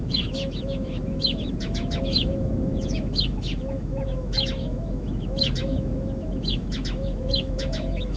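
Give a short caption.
Birds at a desert waterhole where chestnut-bellied sandgrouse are gathering to drink: a steady run of short, high chirps with a softer, lower call repeating beneath them.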